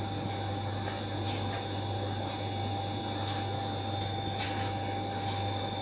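Steady low electrical hum with a faint steady higher tone, as quiet room tone. A few faint soft handling clicks, the clearest about four seconds in.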